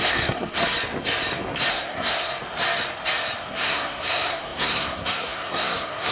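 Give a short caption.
Exhaust of the 1910-built former Canadian National 2-6-0 steam locomotive No. 89 working steadily under steam.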